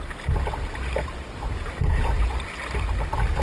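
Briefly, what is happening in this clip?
Wind buffeting the microphone over water splashing against a plastic kayak hull, with scattered sharp knocks and splashes.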